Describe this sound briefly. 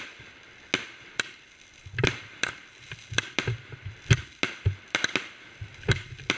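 Fireworks going off.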